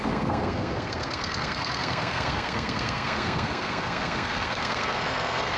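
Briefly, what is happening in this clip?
Farmall Super C tractor's four-cylinder engine running steadily as it drags loose dirt back and forth.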